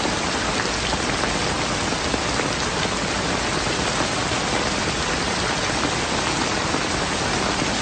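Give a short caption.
Steady rain falling without pause, an even hiss with no thunder.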